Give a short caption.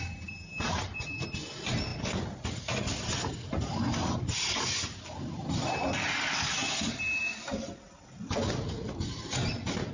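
Automatic garment folding and bagging machine running, with repeated hissing air blasts and clacks from its pneumatic cylinders over a low motor and conveyor rumble. Short high-pitched tones sound now and then.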